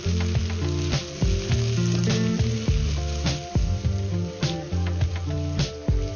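Food frying in hot oil in a pan, with a steady sizzle and occasional clicks of a utensil stirring.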